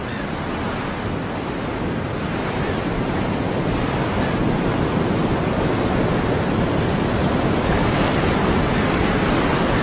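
Ocean surf and wind gusting over a beach: a steady rushing noise that slowly grows louder.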